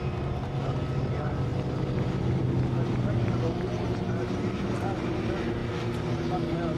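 Racing pickup truck's engine running steadily at moderate revs as it drives past, its note rising gently.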